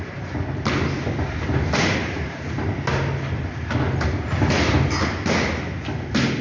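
Kicks and strikes landing on curved Thai pads: about eight sharp thuds, roughly one a second.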